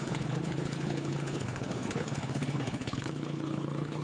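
A small engine running steadily at an even speed, giving a constant low hum.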